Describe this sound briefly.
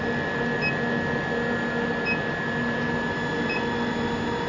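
A 40 kW induction heater running steadily as it heats a steel flat bar red hot in its coil.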